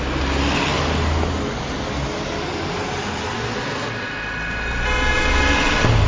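A car coming close with a swell of engine and road noise over a low rumble. Its horn sounds for about a second and a half near the end.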